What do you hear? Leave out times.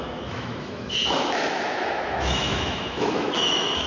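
A squash rally: the ball struck by rackets and smacking off the court walls in repeated sharp thuds, with short high squeaks from the players' shoes on the wooden court floor, all echoing in the enclosed court.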